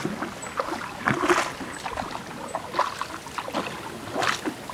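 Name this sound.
canoe paddle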